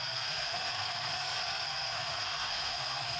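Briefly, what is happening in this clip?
Steady wind rush and road noise from a moving motorcycle, heard through a camera microphone riding on the bike, with a low engine hum beneath the hiss.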